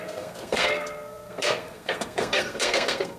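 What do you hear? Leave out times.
Steel cover of an electrical breaker sub-panel being handled and fitted: a click as a breaker is switched off.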